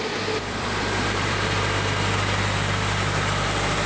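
Gas-fired truck engine of a combined heat and power unit running steadily inside its enclosure: a low, even hum that grows louder over the first second or two.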